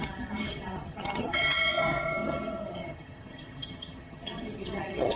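Tableware clattering and clinking as dishes and cutlery are handled at a dinner table; about one and a half seconds in, one loud clink rings out with a clear bell-like tone for over a second, and a sharp knock comes near the end.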